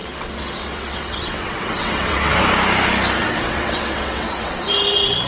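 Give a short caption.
Birds chirping, with a vehicle passing along the wet street.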